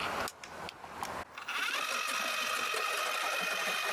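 A few sharp clicks, then the ION 40-volt electric ice auger's motor starts about one and a half seconds in and runs with a steady whine. The auger is spinning in reverse in the freshly drilled hole, pushing the slush back down.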